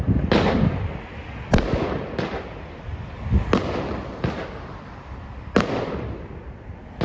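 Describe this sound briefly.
Pyro Diablo 'Go Hard Or Go Home' 16-shot 200-gram firework cake firing its shots one after another.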